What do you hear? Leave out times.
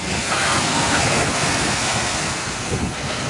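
Small waves washing in the shallows, with wind buffeting the microphone in a low, steady rumble.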